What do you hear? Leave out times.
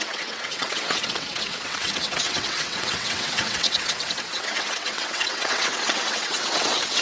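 Cross-country skis gliding and scraping over packed snow: a steady crackling hiss.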